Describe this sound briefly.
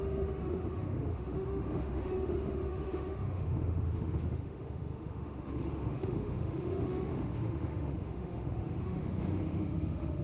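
TVS Jupiter scooter's single-cylinder four-stroke engine running as it rides along a street, with road and wind rumble.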